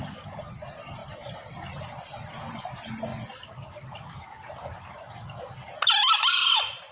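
Male green junglefowl giving one short, shrill crow about six seconds in, over a steady background hiss.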